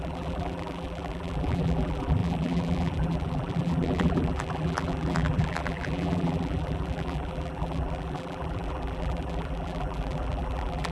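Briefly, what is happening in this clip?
Open-air ambience with faint distant voices.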